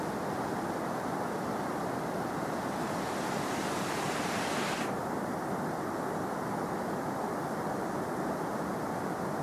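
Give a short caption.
White water rushing and splashing down a shallow cascade over rock slabs, a steady loud rush.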